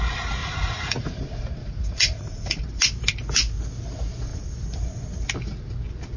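Sharp clicks of small metal and plastic parts as a shielded Cat 6 connector is worked onto a cable end by hand: three loud clicks about half a second apart in the middle, with a few fainter ones. A steady buzzing tone stops about half a second in.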